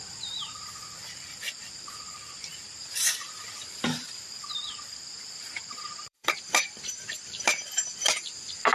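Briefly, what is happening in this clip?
Steady high-pitched drone of insects, with scattered light clicks and knocks as split bamboo slats are worked into a woven fence panel.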